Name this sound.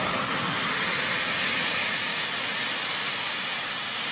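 turbine jet engine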